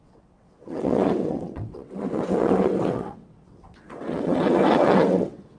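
Vertically sliding lecture-hall chalkboard panels being pushed up along their tracks: three rumbling runs of about a second each, with short pauses between.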